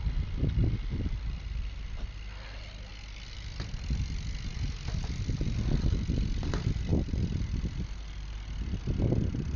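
BMX bike tyres rolling over concrete skate-park ramps, a fluctuating low rumble mixed with wind buffeting the microphone, with a few sharp knocks from the bike.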